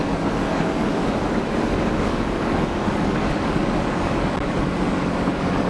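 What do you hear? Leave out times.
Inside the cabin of a 2011 Gillig Advantage low-floor transit bus on the move: steady engine, drivetrain and road noise, with faint whines that rise slowly in pitch and drop back several times.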